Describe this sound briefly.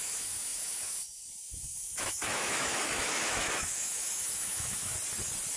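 Steady rushing noise of wind on the microphone.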